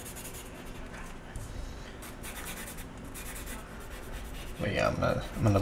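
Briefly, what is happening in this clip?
Blue pencil scratching faintly across drawing board in quick, loose sketching strokes.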